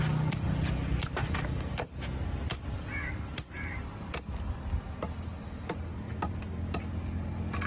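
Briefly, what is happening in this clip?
A knife chopping through fish on a wooden block: irregular sharp knocks, with vehicles passing by.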